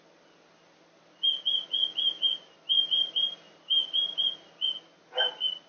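A bird chirping faintly: from about a second in, quick runs of short high chirps in groups of two to four, with a faint knock about five seconds in.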